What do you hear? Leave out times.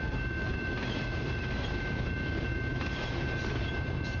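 Freight train of autorack cars rolling past: a steady rumble and clatter of wheels on rail.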